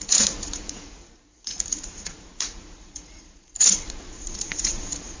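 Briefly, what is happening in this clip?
Clicks and light rattling of aluminium headlamp brackets and rubber stops being handled and fitted onto an e-bike's front fork, in short bursts with pauses between.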